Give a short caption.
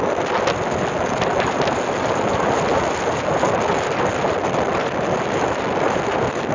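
Strong storm wind in a blizzard buffeting the microphone: a loud, steady rushing noise, with scattered faint ticks through it.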